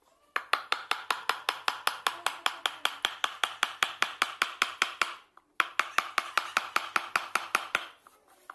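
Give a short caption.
Hand wood carving.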